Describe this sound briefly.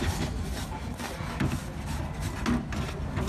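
Handling noises inside an open DVR's sheet-metal chassis: rubbing and light clicks.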